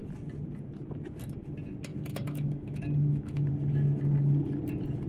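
Metal wrench clicking and clinking on a flange bolt in short irregular ticks, over a steady low hum.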